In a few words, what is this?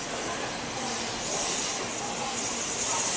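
train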